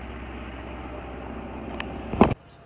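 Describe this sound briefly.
Sandblasting noise.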